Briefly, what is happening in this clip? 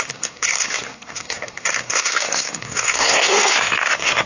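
Plastic packet crinkling and crackling as it is handled and pulled open in gloved hands, in several bouts with short pauses between them.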